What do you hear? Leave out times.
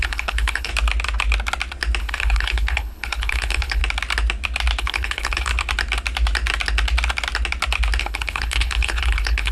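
Continuous fast typing on a GMMK Pro aluminium keyboard fitted with unlubed Prince tactile switches and Cherry-profile PBT keycaps.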